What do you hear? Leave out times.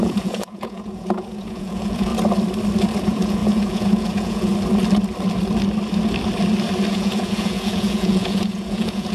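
Wind and rolling noise picked up by a bike-mounted camera riding a gravel trail: a steady low hum with jolts and rattles from the rough surface.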